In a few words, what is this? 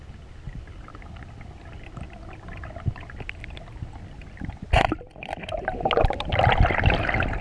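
speargun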